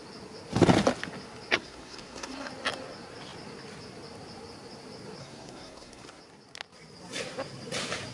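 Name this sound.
parakeet wings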